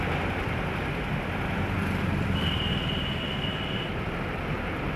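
Vehicle engine running with a steady low hum while on the move, over road and wind noise. A thin, steady high tone sounds for about a second and a half around the middle.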